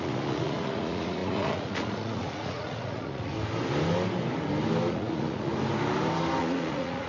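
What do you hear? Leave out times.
Engines of several demolition derby minivans, mini trucks and SUVs revving up and down at once, with a few sharp crashes as they ram each other.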